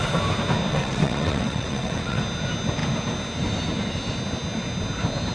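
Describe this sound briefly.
Container freight wagons of an EF65-hauled train rolling slowly past on curved yard track, the wheels clicking irregularly over rail joints under a low rumble, with a thin steady high-pitched squeal.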